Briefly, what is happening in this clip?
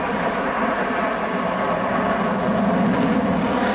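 Twin General Electric F404 turbofan engines of a CF-18 Hornet in flight.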